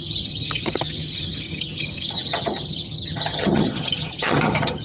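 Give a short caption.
Birds chirping, with scattered clicks and light footstep sounds from the camera being carried.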